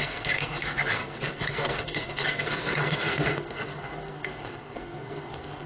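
Metal cake server scraping and clicking against a stainless steel plate as it cuts under a slice of biscuit-crumb-topped cream pudding and lifts it out, the scraping lasting about three and a half seconds.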